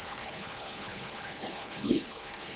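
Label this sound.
hiss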